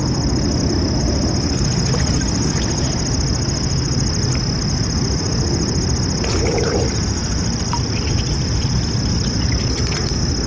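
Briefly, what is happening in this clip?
Insects chirring steadily in a high, unbroken trill over a constant low rumble, with a few faint ticks now and then.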